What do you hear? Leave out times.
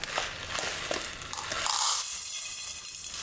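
Dry short-grain rice poured from its bag into a plastic measuring cup and tipped into a rice cooker's metal inner pot, the grains rattling and pattering, with the bag crinkling, in several pours.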